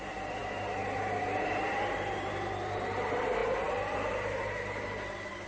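An eerie wavering whine that slowly glides up and down in pitch and swells in the middle, over a steady low hum.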